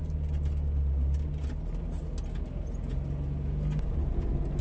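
Toyota Lite Ace van's engine running with a steady low rumble, with a few light clicks and rattles over it.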